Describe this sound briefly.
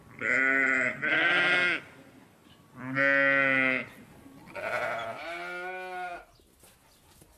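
Sheep and goats bleating.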